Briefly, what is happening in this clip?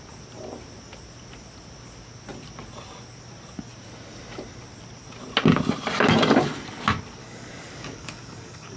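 Scattered plastic clicks and short rattles of a small portable cassette player's plastic case, keys and circuit board being handled and fitted back together.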